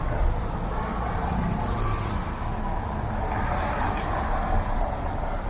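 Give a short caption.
Steady city traffic noise.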